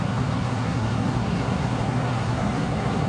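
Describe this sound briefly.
2009 Harley-Davidson Ultra Classic's Twin Cam 96 V-twin started through its aftermarket exhaust.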